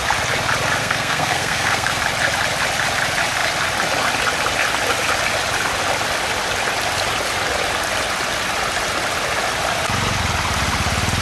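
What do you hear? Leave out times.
Water swirling and draining down a whirlpool vortex: a steady rushing, splashing flow.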